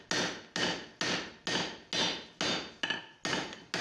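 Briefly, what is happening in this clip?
Steady hand-hammer blows on a guillotine-type pipeswage, necking down and tapering a red-hot 1-inch steel pipe.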